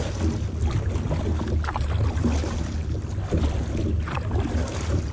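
Wind rumbling steadily on the microphone while a kayak is paddled, with the swish and splash of double-bladed paddle strokes in the water.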